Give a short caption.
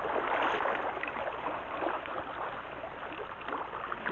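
Stream water running, a steady rush with uneven swells of splashing and gurgling.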